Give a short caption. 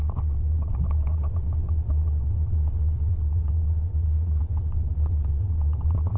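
Steady low rumble of a car's engine and tyres on the road, heard from inside the cabin while the car moves slowly in heavy highway traffic.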